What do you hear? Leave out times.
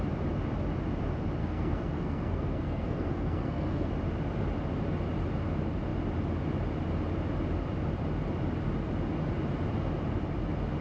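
Steady cabin noise of a Boeing 737-800 in flight, heard at a window seat over the wing: the drone of its CFM56-7B turbofan engines and the rush of air past the fuselage.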